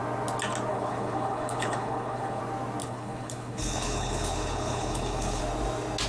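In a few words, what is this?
hum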